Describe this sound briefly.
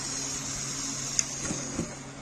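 Homemade mini drill built from a small DC motor salvaged from a DVD player whirring as its bit drills into a wooden board, the pitch wavering as the load changes.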